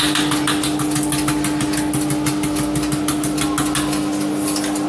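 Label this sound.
pepper grinder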